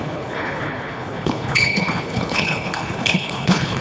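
Table tennis rally: the celluloid ball clicks sharply off bats and table about six times, starting about one and a half seconds in, with the loudest hit near the end. Short high squeaks of players' shoes on the court floor come in among the hits.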